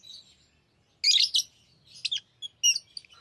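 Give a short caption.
Pet lovebirds chirping.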